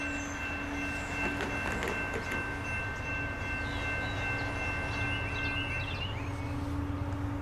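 Distant freight train approaching, led by a Norfolk Southern GE AC44C6M diesel-electric locomotive: a steady low rumble that slowly grows louder, with a steady higher tone over it. A thin high tone also rings over it and stops about six seconds in.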